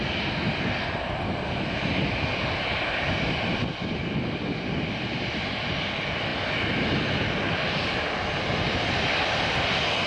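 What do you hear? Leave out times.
Jet airliner engines running: a steady rushing noise with a hum, growing gradually louder.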